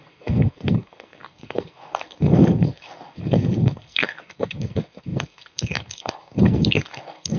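A person chewing and crunching a hard, chalky material right at the microphone, in irregular crisp crunches with sharp clicks and wet mouth sounds between them.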